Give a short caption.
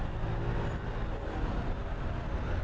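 Riding noise on a small 50cc scooter in city traffic: a heavy, steady low rumble of wind and road noise, with surrounding vehicle engines.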